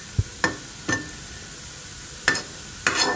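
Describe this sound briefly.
Rice-flour-coated vegetable slices sizzling steadily in a few drops of oil on a flat pan.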